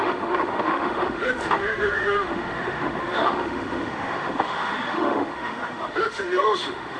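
A man talking outdoors into a phone, over steady background noise.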